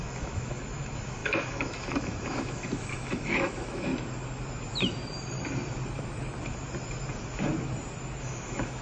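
Plastic baby toys knocking and scraping on the floor as a young white-faced saki monkey handles them: scattered light clicks and taps over a steady low hum, with a short falling high chirp a little past four and a half seconds in.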